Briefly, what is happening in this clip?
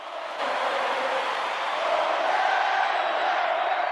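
Large stadium crowd cheering as a dense steady roar of many voices.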